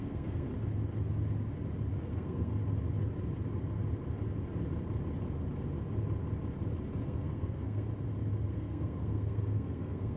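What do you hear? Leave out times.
NABI 40-foot suburban transit bus with a Cummins ISL9 diesel engine running under way: a steady low engine drone.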